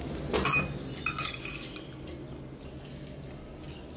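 Metal spoon scraping and clinking against a ceramic bowl and plate while spooning chopped onion and cilantro onto a carnitas taco: a few light clinks in the first two seconds, then only faint ticks.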